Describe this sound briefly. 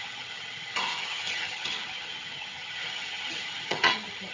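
Tempeh pieces coated in sweet soy sauce sizzling steadily in a metal wok while a metal spatula stirs and scrapes them around.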